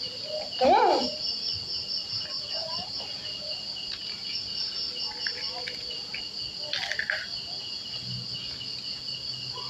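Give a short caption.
Insects chirping in a steady, high, fast-pulsing trill.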